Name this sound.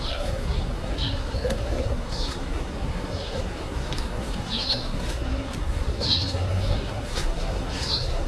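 stream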